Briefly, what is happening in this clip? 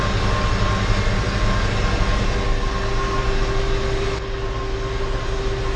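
John Deere tractor engine running under load in the cab while driving front and rear mowers through grass, a steady drone with a whine over it.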